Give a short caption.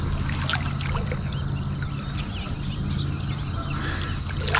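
Kayak paddle working the water: trickling and dripping off the blade.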